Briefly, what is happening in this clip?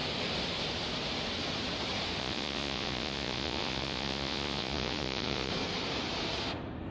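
Cyclone-force wind and heavy rain blowing steadily.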